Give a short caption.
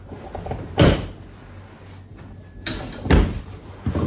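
Cardboard box being unpacked: a cardboard lid and box flaps lifted, scraped and set down, giving scattered knocks and scrapes.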